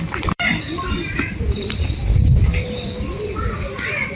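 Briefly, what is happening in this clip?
Young goat kid bleating in quavering cries. Two runs of three short, evenly spaced calls.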